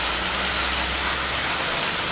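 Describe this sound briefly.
Old TOMIX N-gauge 103-series model train running along the layout's track: a steady hissing rumble of small wheels on rail.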